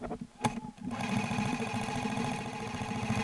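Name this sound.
airsoft gun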